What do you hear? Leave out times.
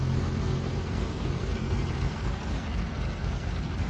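Diesel engine of a pick-and-carry mobile crane running steadily at idle.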